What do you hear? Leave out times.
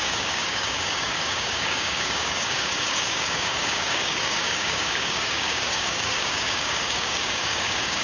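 Steady rain falling on tree foliage: an even hiss, unchanging throughout, with faint scattered drop impacts.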